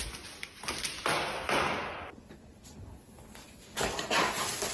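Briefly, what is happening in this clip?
Plastic wrapping and tissue paper crinkling in irregular bursts as a parcel is unpacked from a cardboard box.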